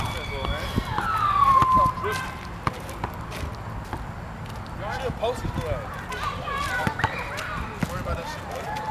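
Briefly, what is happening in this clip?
Players' voices and shouts carrying across an outdoor basketball court, with sharp knocks of a basketball bouncing on asphalt.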